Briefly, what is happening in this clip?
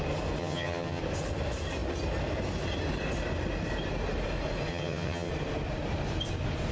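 Double-stack intermodal freight train's loaded well cars rolling past close by: a steady rumble of steel wheels on rail, with scattered clicks as the wheels cross rail joints.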